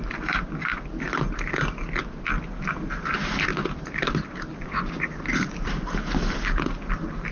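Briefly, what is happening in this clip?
A calico cat crunching hard food from a plastic bowl: a crisp, irregular crackle of bites in quick clusters, with short pauses between mouthfuls.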